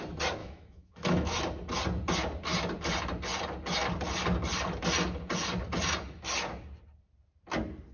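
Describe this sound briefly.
Small hand ratchet clicking in quick, even runs of strokes as it snugs down the hex-head screws that hold the instrument cluster to the dash.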